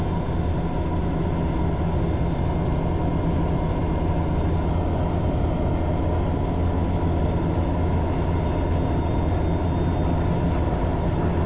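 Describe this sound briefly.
Helicopter turbine and rotor noise heard from inside the passenger cabin: a loud, steady drone with a strong low hum, during the final approach to an offshore helideck.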